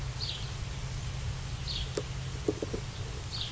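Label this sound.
bird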